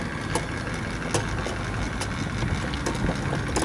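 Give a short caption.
1-inch scale Minnie model traction engine running under load, giving fast, steady exhaust beats with a hiss and many sharp mechanical clicks.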